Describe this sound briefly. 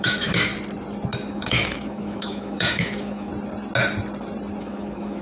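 Metal spoon and fork clinking and scraping against a glass dish while tossing a chopped salad.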